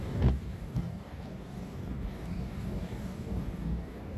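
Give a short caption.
Steady low rumble of a car driving through floodwater, heard from inside the cabin.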